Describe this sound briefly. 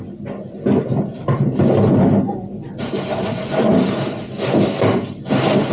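A cardboard delivery box being opened and a large clear plastic bag crinkling and rustling as it is lifted out and handled, in long spells with short pauses. Occasional knocks and scrapes on the worktop.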